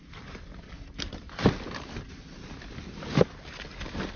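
A person moving about just outside the tent, with rustling and two heavy thuds a little under two seconds apart, taken for footsteps on the ground close to the microphone.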